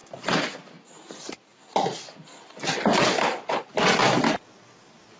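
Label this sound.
animal scuffle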